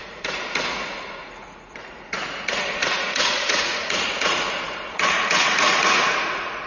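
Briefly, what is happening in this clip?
Hollow bamboo pieces knocking against each other as they are handled and fitted together.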